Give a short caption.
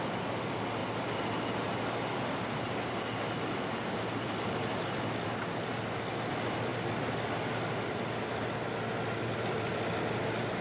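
Case tractor engine running steadily under load as it pulls a J.I. Case corn picker through standing corn, with the picker's gathering and elevator mechanism running alongside.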